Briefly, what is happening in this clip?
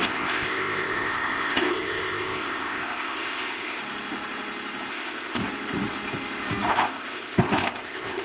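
Rottne F13-C forwarder's diesel engine running steadily while logs are handled on its load, with repeated loud wooden knocks and clunks as logs strike one another, some single and some in quick clusters.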